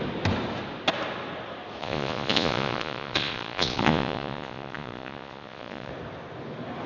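Skateboard wheels rolling on a hard skatepark floor, broken by several sharp clacks and thuds of boards popping and landing.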